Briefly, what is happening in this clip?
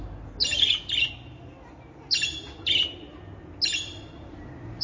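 Budgerigars calling.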